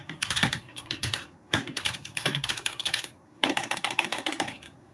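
Computer keyboard being typed on in quick runs of key clicks, with short pauses between runs.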